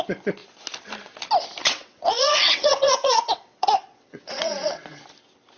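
A baby laughing hard in fits, sparked by paper being torn in front of her. There is a sharp rip just before the loudest, longest run of belly laughter, about two seconds in, and then a shorter laugh later on.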